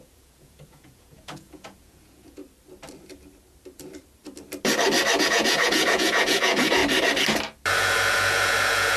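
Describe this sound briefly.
A new ebony nut is cut and shaped with power tools. First come quiet tapping and rubbing as the blank is handled.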